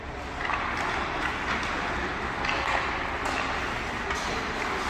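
Ice hockey game in play in an arena: a steady background of arena noise with a few sharp clacks of sticks and puck on the ice.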